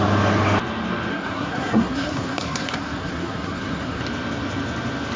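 A steady low motor hum cuts off about half a second in, leaving a quieter workshop hum. A few light metallic clicks follow as a small threaded part is fitted by hand into the freshly tapped bore of an alloy workpiece held in a lathe chuck.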